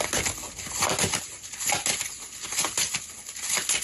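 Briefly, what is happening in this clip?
Tarot cards being shuffled by hand: a faint, irregular run of soft card flicks and slides.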